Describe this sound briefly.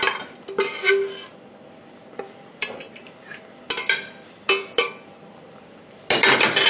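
A stainless steel ladle and spoon scraping and knocking against steel pots as thick tomato sauce is stirred and ladled. Scattered metallic clinks and clatters.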